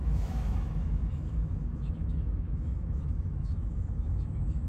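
Road noise inside a moving car: a steady low rumble of engine and tyres. Just under a second in, an oncoming pickup truck passes with a brief whoosh.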